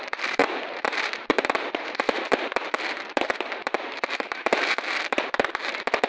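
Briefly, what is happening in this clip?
Fireworks display going off without a break.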